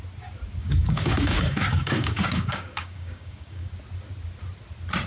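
Dog's claws clicking rapidly on a hardwood floor as the dog moves across it, in two flurries: one about half a second in, and another near the end.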